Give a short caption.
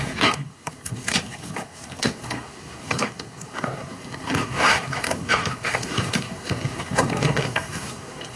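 Irregular small clicks, taps and rustles of fingers fitting a rubber drive belt over the pulleys inside a Sony CDP-CX350 CD changer's opened chassis.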